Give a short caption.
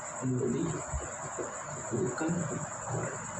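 A continuous high-pitched insect trill, pulsing evenly and without a break.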